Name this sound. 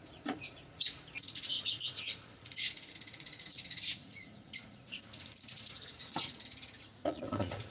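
lovebird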